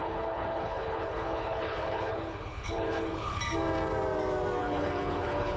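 Locomotive air horn sounding for a grade crossing: a long blast, a short one, then a final long blast that drops a little in pitch as the locomotive passes close by. The low rumble of the passing freight train runs underneath.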